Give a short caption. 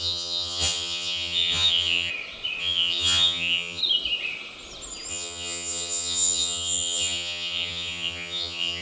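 Several songbirds singing and chirping in a forest.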